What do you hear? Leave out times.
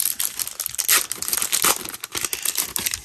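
A 1991 Score baseball card pack's wrapper being torn open and crinkled by hand.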